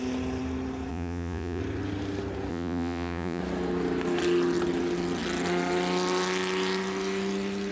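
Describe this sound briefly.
Porsche Carrera 6 (906) racing car's two-litre SOHC flat-six running hard on track, its note climbing with the revs and dropping as it lifts off.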